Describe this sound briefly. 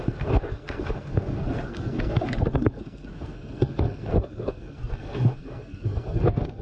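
A scuba diver's breathing heard underwater.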